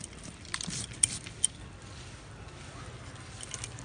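Fingers plucking small pinfeathers from a scalded goose's wet skin: faint small pulls and ticks, with a few sharper clicks between one and two seconds in.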